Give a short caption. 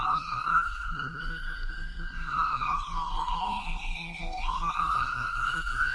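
Emergency vehicle siren in a slow wail.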